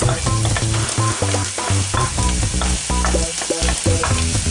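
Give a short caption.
Diced onion and garlic sizzling in hot olive oil in a frying pan while being stirred.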